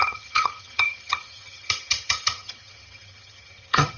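Metal spoon tapping and scraping against a small ceramic plate, a quick run of about a dozen sharp clinks over the first two and a half seconds, shaking the last of the flour off into the pan. Near the end the spoon starts stirring flour into hot melted butter in a non-stick frying pan, a short rough scraping rush.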